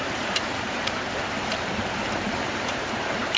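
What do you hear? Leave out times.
Steady rush of running water, with scattered light clicks and taps.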